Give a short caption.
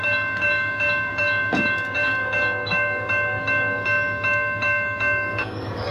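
Diesel locomotive horn sounding a chord of several notes in long and short blasts over the low rumble of the passing train.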